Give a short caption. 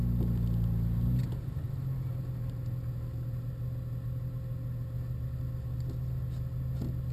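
Citroën Traction Avant 15 Six's straight-six engine running steadily at low speed in slow traffic.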